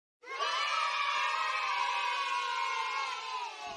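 A crowd of children cheering together in one long shout that slowly falls in pitch and cuts off suddenly near the end.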